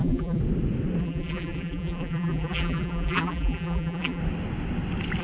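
Pool water lapping and sloshing as a wet fabric mermaid tail is handled and pulled off in the water, with a handful of short sharp splashes and drips over a steady low rush.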